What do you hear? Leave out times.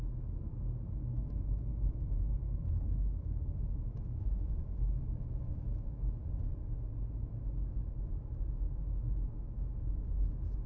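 Steady low rumble of a vehicle driving at road speed: engine, tyre and wind noise.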